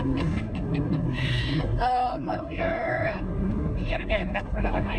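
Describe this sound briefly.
Steady road and engine rumble inside a moving car's cabin.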